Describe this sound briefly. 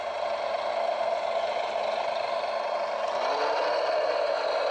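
Radio-controlled wheel loader's hydraulic pump and electric motors whirring steadily as its arm and grapple fork work a boulder onto a trailer. The pitch rises and falls several times as the arm is moved.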